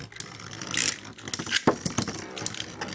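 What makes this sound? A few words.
spinning top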